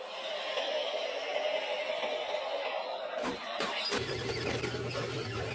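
Small electric motor and gears of a radio-controlled scale truck whining steadily as it crawls up a dirt slope. A few sharp knocks come about halfway through, after which a steady low hum takes over.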